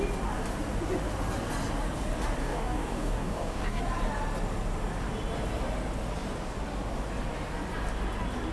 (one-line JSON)
{"title": "Mercat de Galvany", "date": "2011-01-13 13:27:00", "description": "Sound enviroment of a food market", "latitude": "41.40", "longitude": "2.14", "timezone": "Europe/Madrid"}